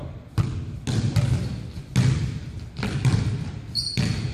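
Basketball dribbled on a hardwood gym floor: sharp thuds about twice a second, each with an echoing tail from the hall. Brief high-pitched sneaker squeaks on the floor near the end.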